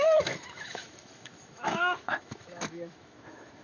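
A climber's loud wordless yells during a fall on a winter climbing route. The first is a loud rising yell right at the start, and a second, shorter call comes about two seconds later, with a few faint knocks in between.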